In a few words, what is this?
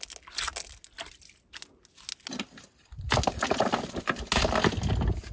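rocks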